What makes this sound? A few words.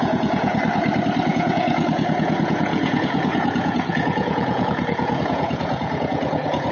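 tractor engine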